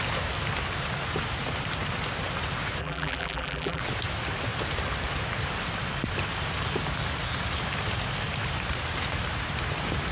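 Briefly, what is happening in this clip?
Steady rain falling on puddles and wet stone, with scattered drop ticks.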